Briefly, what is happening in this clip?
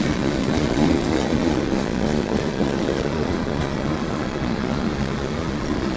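Norfolk Southern freight train cars rolling past, with steady rumble and wheels clacking over the rail joints.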